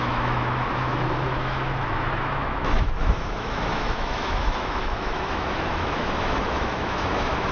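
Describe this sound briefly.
Supercar engines in street traffic, cut from car to car: a Lamborghini Murciélago's V12 revving.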